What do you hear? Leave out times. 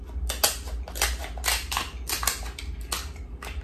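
Kitchen scissors snipping through a cooked king crab leg's shell: a series of irregular sharp snips and cracks as the shell is cut open.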